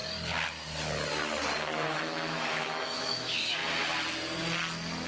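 Electric Align T-Rex 600 EFL Pro RC helicopter in flight: rotor blades whooshing over a steady high motor whine. The pitch rises and falls repeatedly as it swoops around.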